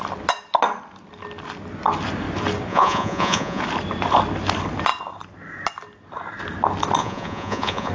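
Dried anchovies being tossed and rubbed by hand with chili powder and turmeric in a ceramic bowl: scattered light clicks and clinks of the brittle fish and fingers against the bowl.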